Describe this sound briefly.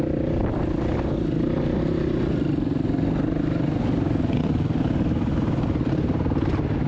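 Dirt bike engine running steadily under the rider while trail riding, its note rising and falling with the throttle, with some clatter over the rough ground.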